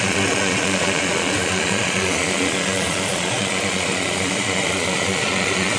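Steady fan-like whir and hiss with a low hum underneath, unchanging throughout.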